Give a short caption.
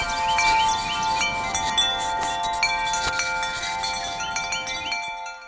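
Chimes ringing.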